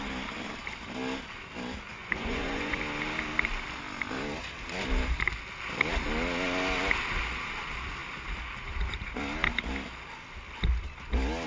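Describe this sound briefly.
Dirt bike engine under the rider, its revs climbing and dropping again and again with throttle and gear changes, over bursts of low wind rumble on the microphone.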